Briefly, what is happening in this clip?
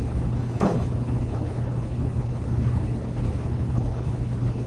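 A steady low mechanical hum, with a few faint clicks and smacks from eating rice and meat by hand.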